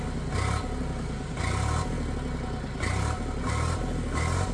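Sonalika DI 35 tractor's diesel engine running, heard at its upright exhaust stack, with an uneven pulsing in its sound. It is run to show its condition: no smoke from the exhaust, and the seller calls it a completely silent engine.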